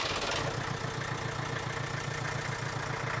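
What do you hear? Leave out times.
Saviem TL22 tractor's diesel engine started from its dash button, catching almost at once and settling into a steady idle.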